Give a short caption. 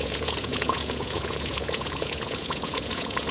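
Large aluminium pot of stew boiling hard over a wood fire, with a steady bubbling and many small pops as bubbles burst at the surface.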